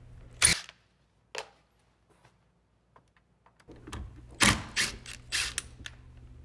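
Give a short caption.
Makita 18V cordless driver running in two long stretches as it backs out the screws holding a recliner's armrest to the metal seat frame, with sharp clacks and knocks mixed in.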